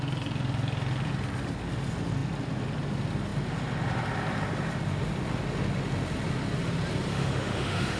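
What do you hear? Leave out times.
A motor vehicle engine running steadily at low speed.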